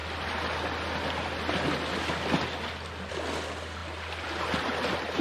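Sea waves washing and splashing against rocks, a steady wash with a few louder splashes.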